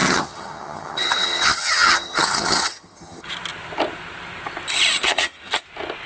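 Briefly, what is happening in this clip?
Cordless drill driving screws into soft pine soffit boards in a few short runs, with sharp clicks and knocks from handling the metal mounting base.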